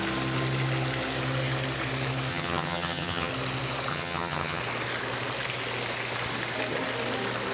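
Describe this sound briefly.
Indoor fountain splashing into its basin: a steady rush of falling water.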